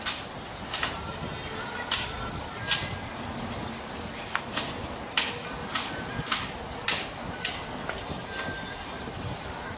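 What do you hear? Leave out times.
Jujubes being knocked from a tree.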